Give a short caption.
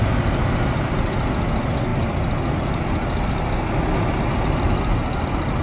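Diesel coach buses moving slowly.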